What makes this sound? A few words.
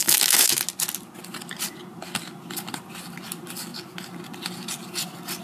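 foil packet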